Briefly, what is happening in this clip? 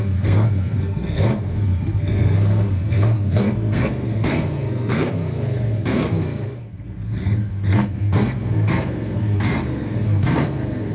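Classic Chevrolet Caprice's engine revved over and over in quick blips through a custom performance exhaust.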